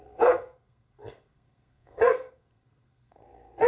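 Small dog barking at the camera: three sharp barks about one and a half to two seconds apart, with a quieter bark after the first.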